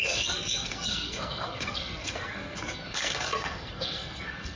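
Small birds chirping in quick, high runs of short notes. A brief burst of scratching and clicking comes about three seconds in.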